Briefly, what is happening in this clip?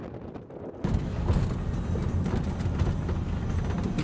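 Wind noise on the microphone of a moving vehicle.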